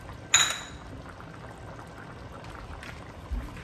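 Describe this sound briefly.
Beef stew simmering and bubbling in an aluminum wok while a metal spoon stirs through it, with light scraping and taps.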